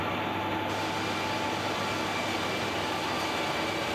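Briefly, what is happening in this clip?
Tractor engine and a front-mounted sugar beet topper running steadily as it works through the beet rows: a dense, even machine noise with several steady whining tones.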